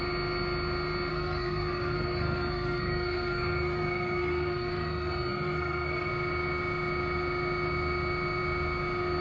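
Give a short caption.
Helicopter engines and rotor running steadily on the approach to land, heard inside the cabin: a constant drone with several high, steady whining tones over a low, rhythmic throb.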